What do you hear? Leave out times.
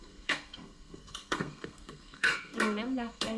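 Metal utensils clinking and scraping against dishes, in many sharp separate clinks.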